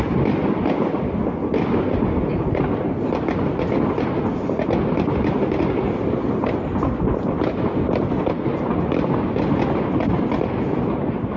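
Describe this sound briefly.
Many fireworks and firecrackers going off at once, a dense, unbroken crackle of overlapping bangs and pops.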